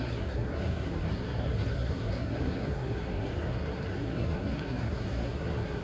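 Steady low rumbling noise, unbroken and even in level, with a faint thin hum above it.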